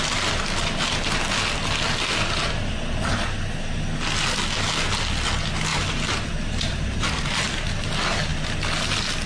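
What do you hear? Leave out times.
Crinkling and crunching of a plastic instant-noodle packet being handled as the dry noodle block goes into a pot of boiling water. Underneath is a steady low rumble from the portable gas stove's burner and the boiling water. The crinkling comes in irregular runs.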